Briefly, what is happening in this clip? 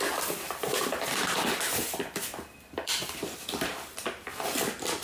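A paper sack of bread flour rustling and crinkling as a plastic measuring cup digs into it to scoop flour, in irregular scrapes.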